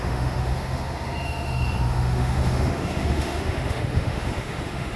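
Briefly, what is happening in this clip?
Diesel engines of a dump truck and a Komatsu D20A crawler bulldozer running, a steady low drone that swells and eases as the machines work.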